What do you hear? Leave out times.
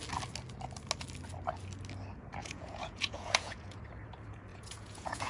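French bulldog gnawing at a birch log, its teeth crunching and scraping on the bark and wood in irregular short bursts of clicks.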